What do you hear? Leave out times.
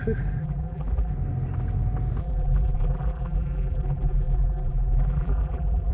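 Steady low road and engine rumble of a moving car, heard from inside the cabin.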